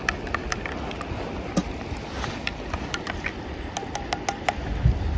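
Wood fire crackling in a small wood-burning camp stove, with irregular sharp pops and snaps. Wind rumbles on the microphone near the end.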